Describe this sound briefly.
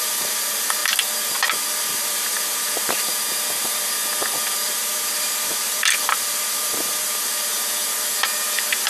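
Scattered sharp clicks and taps from masking small metal lathe parts by hand with blue painter's tape: tape pulled and pressed, parts and a utility knife handled on a plastic-covered bench.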